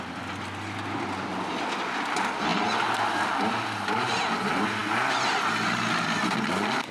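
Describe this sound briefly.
Rally car engines at high revs on gravel stages, pitch rising and falling with gear changes as cars approach and pass.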